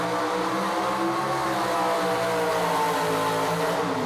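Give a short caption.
Pulling truck's engine at full throttle, dragging a weight-transfer sled.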